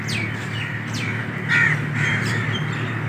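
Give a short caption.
Crows cawing every so often, with a few brief bird chirps, over a steady low hum.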